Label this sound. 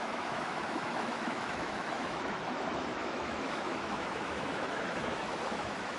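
creek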